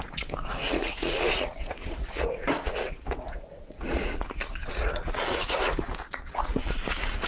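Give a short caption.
Close-miked eating sounds: biting into and chewing deep-fried red bean bread, with irregular wet smacks and crackles.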